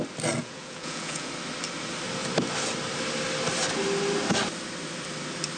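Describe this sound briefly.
Kitchen knife chopping onion on a wooden cutting board.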